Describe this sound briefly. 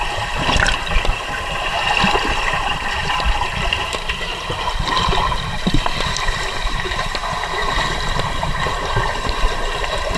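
Muffled water gurgling and sloshing heard through a submerged camera as a swimmer does front crawl, with a faint steady hum underneath.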